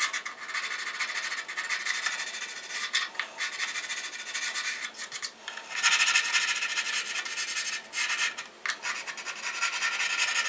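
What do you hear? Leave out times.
Hand-filing and sanding the edge of a wooden guitar body's f-hole: scratchy rubbing strokes of a small abrasive against the wood, coming in spells with short pauses. The work chamfers and rounds over the f-hole's sharp points.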